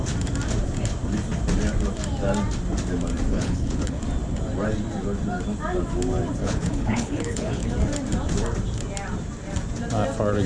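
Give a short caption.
Duquesne Incline funicular car riding up its steep rail track, heard from inside the car: a steady low rumble with frequent sharp clicks and rattles.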